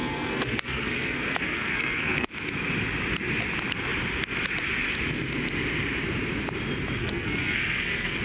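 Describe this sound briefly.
Thunderstorm downpour: heavy rain and gusting wind making a loud, steady rushing noise, with wind buffeting the microphone.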